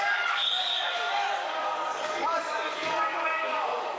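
Crowded gym during a youth basketball game: many overlapping voices from spectators and players, a basketball bouncing on the hardwood floor, and a short steady referee's whistle about half a second in.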